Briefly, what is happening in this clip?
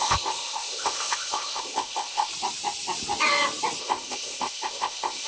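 Chickens clucking.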